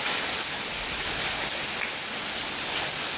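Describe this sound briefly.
Steady rain falling on wet brick paving and hail-strewn grass, with many small sharp ticks of single drops striking, at the tail end of a hailstorm.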